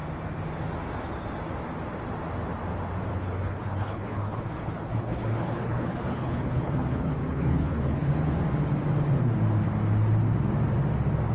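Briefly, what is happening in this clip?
Diesel freight locomotive engine running with a steady low drone.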